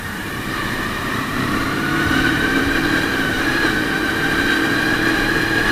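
Honda VFR400 NC30's V4 engine running at low revs as the bike rolls slowly, the engine note rising and falling gently, with a high whine over it.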